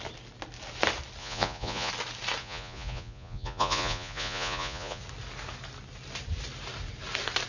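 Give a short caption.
Plastic bubble wrap crinkling and crackling as it is pulled off and unwound by hand. The crinkling is irregular.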